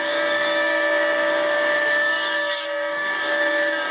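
Electric power tool running steadily against a wooden strip, a constant motor whine over a rasping hiss with brief dips as it loads, cutting off suddenly at the very end.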